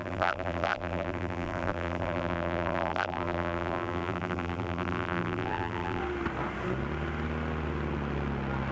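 Car engine running as the car drives along, a steady low hum that climbs a little in pitch about seven seconds in. There are a few short, sharp dog barks in the first second and another about three seconds in.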